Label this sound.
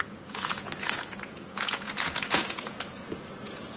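plastic bag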